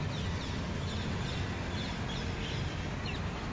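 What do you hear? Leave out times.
Steady road-traffic rumble with a few sharp, short bird calls over it.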